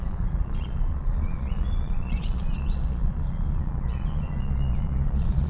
04:30 Berlin, Alt-Friedrichsfelde, Dreiecksee - train junction, pond ambience